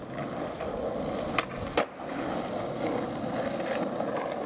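Skateboard wheels rolling over asphalt, a steady rumble, with two sharp clacks about half a second apart early in the second second.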